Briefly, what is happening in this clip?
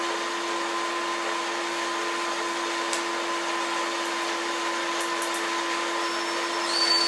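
Power drill running steadily, driving the lift of a K'nex roller coaster.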